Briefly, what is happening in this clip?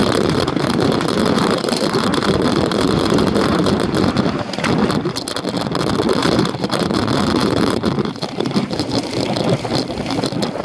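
Noisy rush of a road bike ride heard from a bike-mounted camera.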